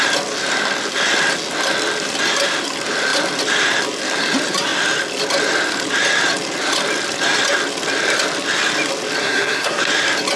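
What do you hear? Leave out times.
Road bike drivetrain under load on a steep climb: the chain running over the gears with a steady run of short mechanical ticks and a faint whine.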